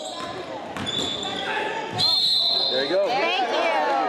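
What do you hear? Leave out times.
Indoor basketball game sounds in an echoing gym: the ball bouncing on the hardwood court while players and people on the sidelines call out indistinctly.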